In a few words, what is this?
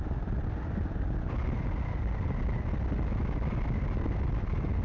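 wind noise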